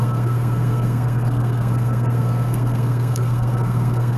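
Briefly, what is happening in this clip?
A steady low hum, with faint, scattered clicks from a steel hook pick working the pin stack of a five-pin Vachette euro cylinder under light tension.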